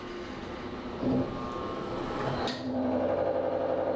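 Milling machine running with a face mill, the table feeding it toward the part. About three seconds in, the face mill starts a light 30-thousandths facing pass, and the sound turns louder with an even, rapid pulsing.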